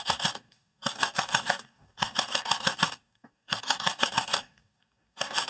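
AR-style airsoft rifle fired on full auto in five short bursts, each a rapid, even string of sharp clacks lasting under a second, with brief pauses between bursts.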